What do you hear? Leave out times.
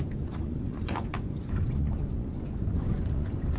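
Steady wind rumbling on the microphone, with scattered short clicks and rustles from a nylon cast net being handled as fish are picked out of it.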